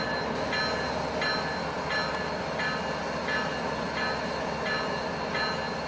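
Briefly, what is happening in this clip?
Freight train rolling past.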